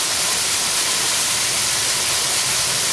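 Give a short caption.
Small waterfall splashing into a rocky pool: a steady rush of falling water.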